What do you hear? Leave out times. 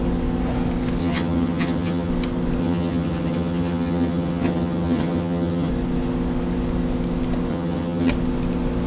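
A steady low machine hum, with a few small clicks and ticks as the laptop's motherboard and fan assembly are handled and pried loose.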